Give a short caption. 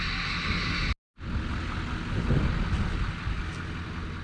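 Pickup truck's engine idling, a steady low rumble, with wind buffeting the microphone.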